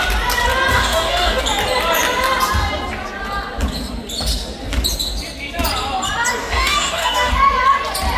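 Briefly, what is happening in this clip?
Basketball game play on a hardwood court in a large echoing hall: the ball bouncing repeatedly, sneakers squeaking on the floor and players' voices calling out.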